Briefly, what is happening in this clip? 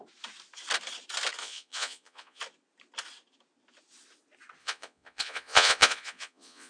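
Sharp clicks and clacks of wooden game pieces (paddles on dowel pins, painted plates) being set and pressed onto a board built of small magnetic balls. The clicks come in irregular rapid clusters with short pauses between them.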